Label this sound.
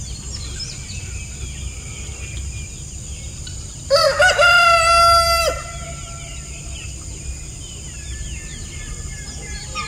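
rooster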